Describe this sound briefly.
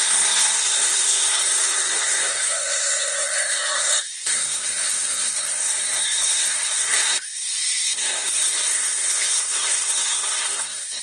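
Handheld angle grinder with an abrasive cut-off wheel cutting metal plate: a hissing grind over a motor whine whose pitch wavers as the wheel bites. It stops briefly several times, and each time the whine rises back up to speed.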